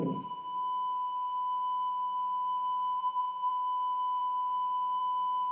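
Television test-signal tone sounding with colour bars: one steady, high, pure beep held for nearly six seconds, then cut off abruptly near the end. It opens with a short thump, the loudest moment.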